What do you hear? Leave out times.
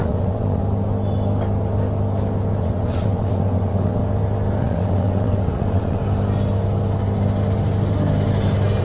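A steady low mechanical hum.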